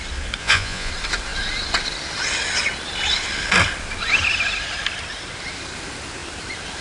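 Electric Traxxas RC trucks jumping dirt mounds: faint motor whine that rises and falls, a small knock about half a second in, and a sharp, louder impact about three and a half seconds in as a truck lands hard in the grass.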